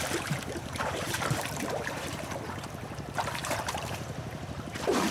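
Splashing as a person wades and plunges their hands through shallow, muddy pond water, in several uneven bursts, over a steady background of trickling water.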